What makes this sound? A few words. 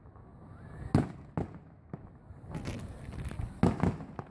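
fireworks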